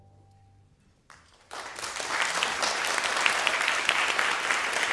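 An orchestra's final held chord dies away during the first second, and after a brief hush an audience bursts into applause that continues steadily.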